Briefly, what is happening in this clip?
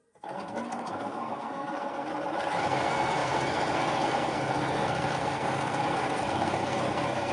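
Bernina electric sewing machine stitching in one long continuous run.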